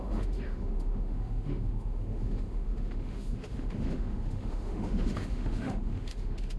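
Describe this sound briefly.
Car driving slowly up a rough, stony dirt track, heard from inside the cabin: a steady low engine and tyre rumble with scattered knocks from the bumps.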